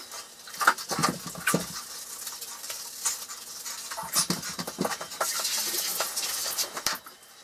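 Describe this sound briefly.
Hands squishing and rubbing shampoo lather into a wet borzoi's coat, a crackling, wet patter that comes and goes in stretches.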